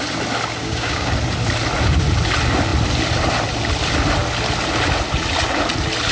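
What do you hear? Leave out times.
Footsteps of a person in waders wading through a shallow, fast river, the water splashing around the boots over the rush of the current.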